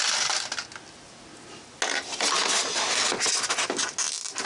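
Styrofoam blocks rubbing, squeaking and crunching against each other as they are pressed and pinned into place. A scratchy rush for about a second, a short pause, then a sharp click about two seconds in and more scraping.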